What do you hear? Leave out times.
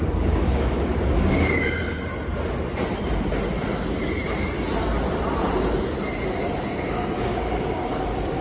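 New York City subway R160B train running between stations: a steady rumble of wheels on rail, with high-pitched wheel squeal that comes and goes.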